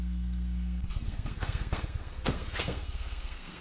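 Steady electrical mains hum from a guitar amplifier with a 1950s Gibson Les Paul Junior's single pickup plugged in, cutting off suddenly about a second in. After that comes quieter room sound with a rapid low flutter and a few light clicks.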